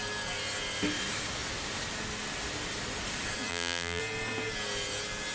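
Table saw cutting through a wooden board, a steady noisy cut that stops suddenly near the end.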